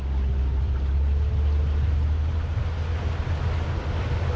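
Tour boat's engine running under way: a steady low rumble, with a faint whine that slowly rises in pitch.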